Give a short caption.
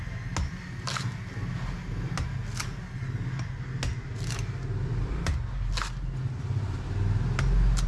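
A machete chopping coconuts: sharp knocks repeated at uneven intervals.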